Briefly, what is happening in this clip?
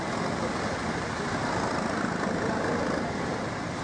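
Hino RK tour bus's diesel engine running as the bus drives slowly away, amid steady traffic noise.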